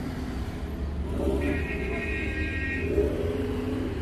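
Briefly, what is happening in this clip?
City street traffic with a steady low hum of running and idling car engines.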